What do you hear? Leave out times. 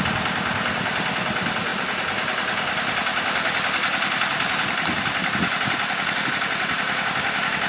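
KRT 140 small tractor's engine running steadily with a fast, even chug as it pulls a plastic-mulch laying rig along a planting bed.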